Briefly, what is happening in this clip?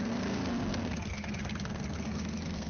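Several Harley-Davidson police motorcycles running at low speed as they manoeuvre, a steady loud engine rumble.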